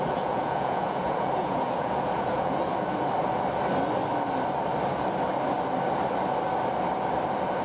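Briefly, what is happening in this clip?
Hokushin Kyuko commuter train running at speed through a tunnel, heard from inside the rear cab: a loud, steady rumble of wheels and running gear with a constant whine held on top.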